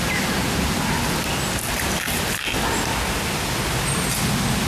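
Woodland outdoor ambience with a few faint, short bird chirps. A cluster of sharp snaps or knocks comes in the middle and is the loudest part, with one more near the end.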